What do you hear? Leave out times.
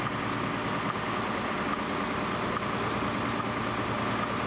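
Steady hum of an idling heavy diesel vehicle, most likely a fire engine.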